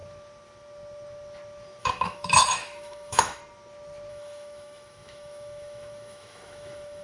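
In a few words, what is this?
gas torch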